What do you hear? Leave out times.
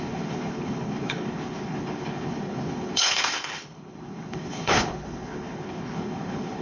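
A spoon clinking a few times on a cereal bowl.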